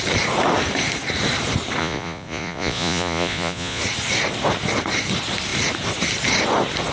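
A board duster wiping chalk off a chalkboard in a series of uneven rubbing strokes.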